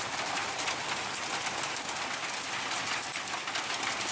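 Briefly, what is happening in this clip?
Heavy thunderstorm rain falling steadily, an even hiss of drops pelting foliage and ground.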